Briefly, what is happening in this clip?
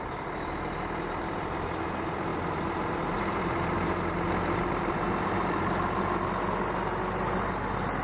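DAF XF105.460 truck's PACCAR MX straight-six diesel running under load as the tractor unit pulls its semi-trailer round a turn and drives toward the listener.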